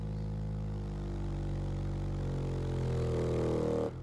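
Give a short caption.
Fi BTL 18-inch subwoofer playing a loud sine test tone from a signal generator, lowered from about 63 Hz to about 44 Hz, with a buzzing drone of overtones.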